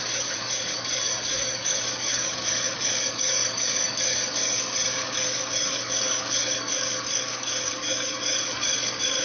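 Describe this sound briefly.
Coffee bean roaster running: a steady motor and exhaust-fan hum under a fast, even rattle of beans tumbling in the rotating drum.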